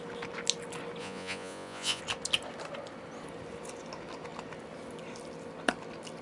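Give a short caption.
Close-up eating sounds: a person biting and chewing pizza, with irregular sharp clicks and crunches. A faint steady hum runs underneath.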